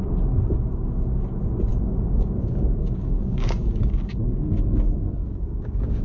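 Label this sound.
car engine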